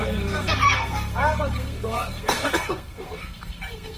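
Voices of people talking and calling out on the field, over a low rumble that stops a little after two seconds in; a short sharp noise comes about two and a half seconds in.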